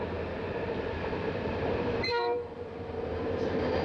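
Rio Grande diesel freight locomotives approaching and passing close, their engines growing louder. The air horn gives a short chord-like blast just past two seconds in, then sounds again as a held chord from about three and a half seconds in as the units come alongside.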